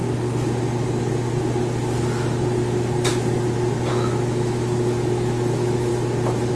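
Steady low electrical hum of room background noise, with a faint sharp click about two and a half seconds in.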